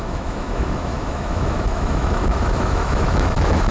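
Wind rushing over the helmet or bike-mounted microphone of a sport motorcycle at highway speed, a loud, steady low roar with the bike's engine and road noise underneath. It dips slightly about half a second in, then builds again.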